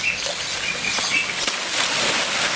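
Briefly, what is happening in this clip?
Water washing and splashing over a sandy shore in a steady rush, with a few brief high notes over it.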